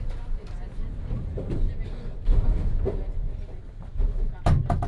Binaural recording of a metro ride trip above ground with line 6 from Cambronne to Bir Hakeim.
Recorded with Soundman OKM on Sony PCM D100